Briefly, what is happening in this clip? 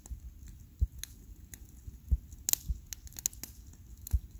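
Large wood bonfire crackling, with irregular sharp pops and snaps over a low, steady rumble.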